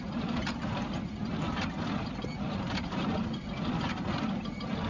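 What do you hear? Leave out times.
International Harvester 440 small square hay baler running under power, its plunger and drive clacking in a regular rhythm over the steady drone of the tractor engine driving it.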